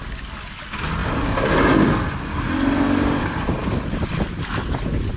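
Wind buffeting the microphone and sea water washing around a small outrigger fishing boat, with a steady low rumble. The noise swells about a second in, and a short low hum comes a little past the middle.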